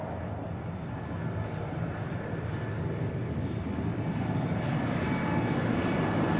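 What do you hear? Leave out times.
Korean Air Boeing 787-9's GEnx-1B turbofans at take-off thrust, growing louder as the jet climbs out past.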